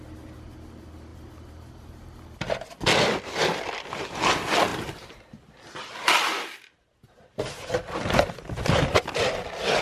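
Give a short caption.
Pellet feed being scooped out of a paper feed sack and poured into a plastic bucket: rustling and scraping of the sack and scoop.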